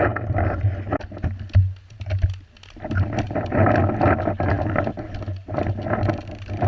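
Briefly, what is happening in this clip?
Paintball markers firing.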